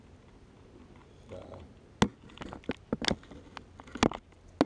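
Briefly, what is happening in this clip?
Handling noise of a camera being pushed up under a roof.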